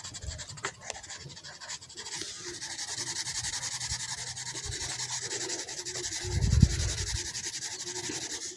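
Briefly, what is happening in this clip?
Coloured pencil rubbing back and forth on paper, a faint steady scratchy shading sound, with a few soft low bumps of the paper and hand being handled.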